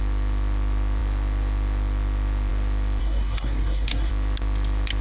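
Steady low electrical mains hum picked up by the microphone. In the second half come four computer mouse clicks, about half a second apart, as checkboxes are unticked.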